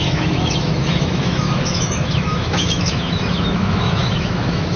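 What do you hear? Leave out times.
Many caged songbirds chirping and calling at once, with short, scattered high notes over a steady low rumble.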